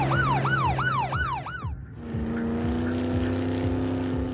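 Police car siren in a fast yelp, a quick series of falling wails, that cuts off about two seconds in. A steady engine drone follows.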